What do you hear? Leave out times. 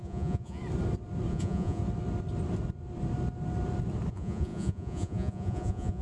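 Cabin noise inside an Embraer 195 airliner in flight on approach: the steady rumble of its GE CF34 turbofan engines and the airflow.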